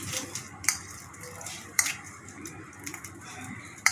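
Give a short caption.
Clatter of metal kitchen utensils.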